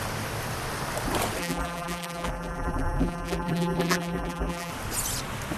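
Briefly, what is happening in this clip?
Wind rumbling on the microphone over water lapping and splashing against the kayak's hull and outrigger float.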